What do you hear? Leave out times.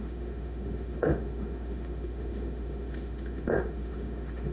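Bengal cat eating from a stainless steel bowl: quiet chewing and licking.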